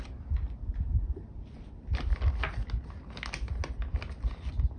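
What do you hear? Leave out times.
Wooden chopsticks stirring and turning cucumber slices coated in a yogurt-and-miso pickling paste in a glass container. The sound is irregular light clicks and wet, crinkly rustling of the slices, in scattered bursts.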